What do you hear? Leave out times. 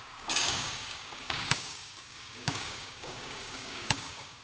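Basketball bouncing on a hardwood gym floor.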